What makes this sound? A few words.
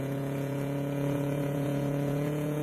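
fire pump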